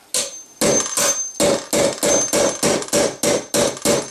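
Hammer striking a screw used as a makeshift punch in a rivet hole on a Saiga rifle's stamped-steel receiver, driving out the trigger-guard rivet. About a dozen sharp metallic blows, each with a brief ring, settling into a steady pace of roughly three a second.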